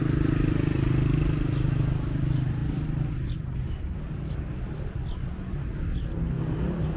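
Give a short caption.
Road traffic.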